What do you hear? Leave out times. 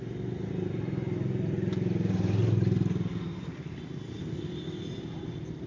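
Street traffic: a small-engined motor vehicle passes close.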